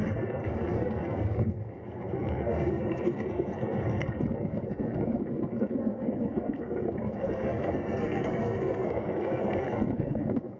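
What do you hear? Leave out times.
Underwater sound picked up by a diving camera.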